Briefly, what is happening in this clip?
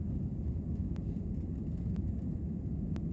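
Airbus A320 heard from inside the cabin on its takeoff roll.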